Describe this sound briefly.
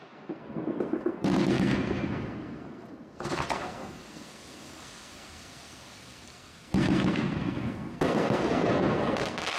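24-shot consumer fireworks cake (Dominator 'Chillax') firing in volleys.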